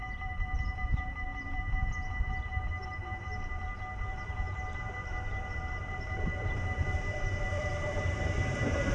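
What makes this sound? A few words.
train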